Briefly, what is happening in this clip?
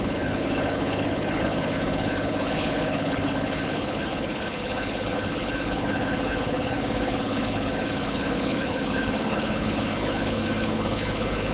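Engine running steadily as a heavy Schnabel railcar train rolls slowly past, with a constant thin high tone above it.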